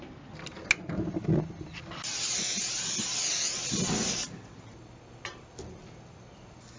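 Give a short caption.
Gas grill being fired up: a few clicks and knocks.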